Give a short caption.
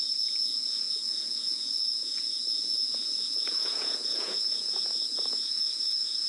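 Crickets and other night insects chirping in a steady, high, unbroken trill.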